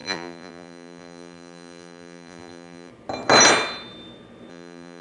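One sharp metallic clank with a brief ringing tail, about three seconds in, from steel wrenches on a CNC router spindle's collet nut as the nut is loosened. Otherwise quiet.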